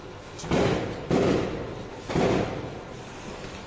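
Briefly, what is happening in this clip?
Five dull knocks at uneven intervals, each fading quickly.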